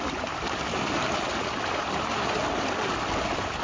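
Pond water splashing and churning without a break as a net full of tilapia is gathered in by hand, the fish thrashing at the surface.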